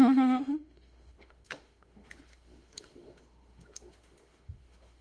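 A child chewing a mouthful of rice and boiled pork, with soft mouth noises and small scattered clicks. The loudest thing is a short hummed voice sound just after the start.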